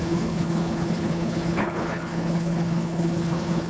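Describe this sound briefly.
Steady machinery hum, a constant low drone with an even hiss over it.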